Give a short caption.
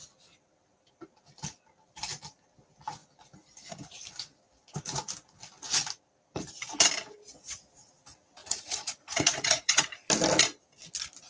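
Paper and cardstock being handled on a craft table.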